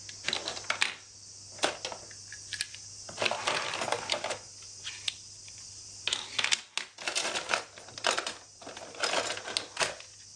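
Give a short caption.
Plastic and wooden pieces of a children's toy tool set clicking and clattering as they are handled, taken out of a plastic toolbox and set down. The clicks come in irregular bursts with short pauses between.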